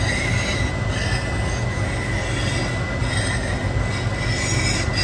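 Steel knife blade being stroked back and forth on a 1000-grit whetstone: a steady rasping scrape.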